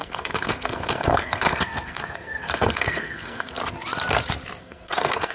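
Live catfish thrashing in a shallow plastic basin of water, with irregular splashes and sharp slaps against the plastic as salt and vinegar are poured over them. A plastic vinegar sachet crinkles as it is squeezed at the start.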